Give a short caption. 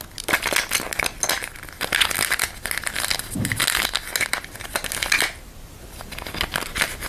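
Kinder Joy egg packaging being handled: the printed seal is peeled off the plastic toy half with crinkling and tearing, among light clicks and taps of the plastic egg halves.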